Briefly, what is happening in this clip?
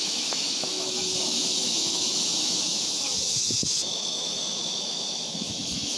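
Insects droning steadily in the trees, a dense high hiss.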